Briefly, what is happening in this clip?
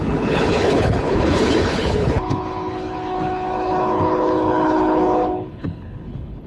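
Diesel freight locomotives passing, in a string of short clips that cut abruptly from one to the next.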